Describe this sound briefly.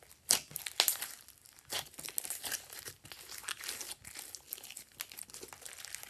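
Hands squeezing, kneading and stretching thick glossy slime mixed with clay and makeup, giving dense runs of quick clicks and crackles.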